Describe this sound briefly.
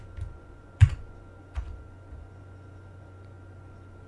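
Scattered key presses on an Amiga computer keyboard: a few separate sharp clacks with pauses between them.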